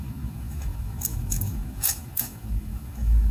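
Small sharp clicks of a fine screwdriver tip tapping against the metal and plastic parts inside an opened Canon camera body, about five in all, the two loudest about halfway through. A low handling rumble swells near the end.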